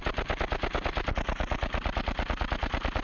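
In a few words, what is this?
machine gun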